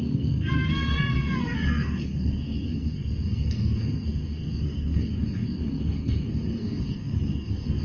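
A cat meows once, a long call of about a second and a half that falls in pitch at its end, over a steady low rumble.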